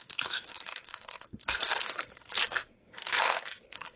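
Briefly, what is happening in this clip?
Foil trading-card pack wrapper crinkling and tearing as it is opened by hand, with a small cardboard card box handled. Irregular rustles and sharp crackles, with short pauses between them.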